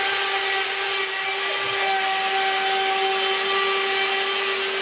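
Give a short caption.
Router spindle of a home-built 3-axis CNC router cutting, its bit skimming the surface of the wooden waste board to make it flat and true.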